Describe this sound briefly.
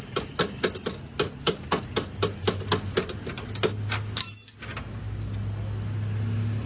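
Ratchet wrench clicking in quick repeated strokes, with metal tools clinking, as suspension bolts under the car are worked. A steady low hum runs underneath.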